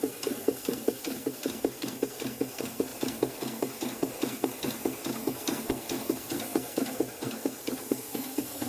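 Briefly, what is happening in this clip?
Märklin ship's steam engine running under live steam and driving a dynamo, with a fast, steady mechanical beat and steam hiss.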